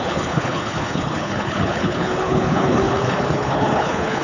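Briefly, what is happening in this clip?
Engine of a Morbark MXD52 stump grinder running steadily.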